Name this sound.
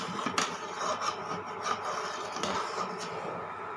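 spoon stirring pot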